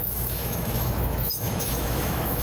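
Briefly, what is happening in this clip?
Steel tire chain links rattling and dragging across a concrete floor as the chain's cable is pulled around behind a car tire, over a steady low hum.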